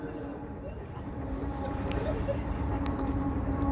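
Steady low rumble and hum of an amplified open-air gathering, with a faint held hum tone coming in a little over a second in.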